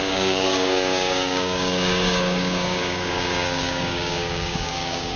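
Engine and propeller of a radio-controlled scale biplane in flight, a steady drone whose pitch slowly falls as it passes.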